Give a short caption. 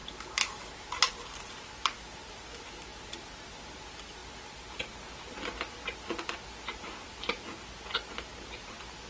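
Chewing and biting into a macaron: scattered crisp clicks and crackles of the shell and mouth sounds over a steady hum. The sound is faint and thin because the intended microphone was not recording.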